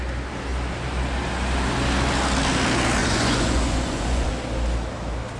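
A road vehicle passing by, its noise swelling to a peak about halfway through and then fading, over a steady low rumble.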